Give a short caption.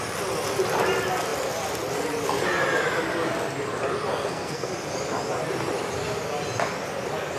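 Several electric RC touring cars racing laps: high motor whines rise and fall as the cars speed up and brake, over voices in the hall. There are a few sharp knocks.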